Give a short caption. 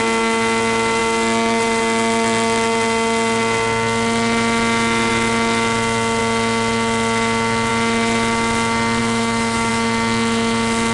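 Electric motor and propeller of a small battery-powered RC plane running at a steady cruise throttle. It makes a constant, even-pitched drone over a hiss, with no change in pitch or level.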